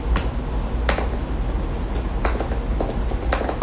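Typing on a computer keyboard: about ten faint, irregularly spaced keystroke clicks.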